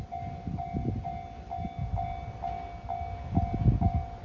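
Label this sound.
level crossing bell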